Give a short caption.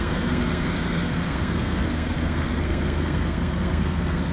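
Scania P340 truck's diesel engine idling steadily, a constant low hum with no change in speed.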